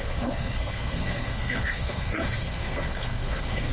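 A Welsh Terrier puppy gives a few short, separate barks; the loudest comes a little past halfway.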